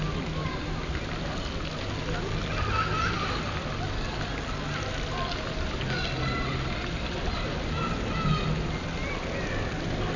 paris, rue brisemiche, stravinsky fountain
the famous jean tinguely - stravinsky fountain recorded in october 2009, unfortunalely half of the fountain objects are not working any more. in the background skater and tourist crowd
international cityscapes - social ambiences and topographic field recordings